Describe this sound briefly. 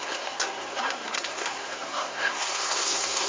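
Egg mixture sizzling in a nonstick frying pan as it is rolled into a Korean rolled omelette, with spatulas scraping and tapping against the pan in scattered sharp clicks.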